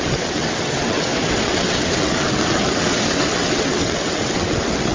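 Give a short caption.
Heavy surf breaking and foaming against rocks, a loud, steady rush of rough sea.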